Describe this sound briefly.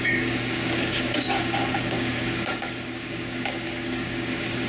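Scattered small clicks and taps as 9-volt batteries and alligator clips are handled and connected by a glass jar on a table, over a steady electrical hum.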